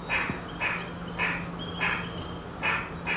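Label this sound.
squirrel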